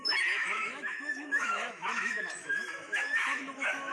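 A dog barking repeatedly, loud and close to the microphone, over a man's voice.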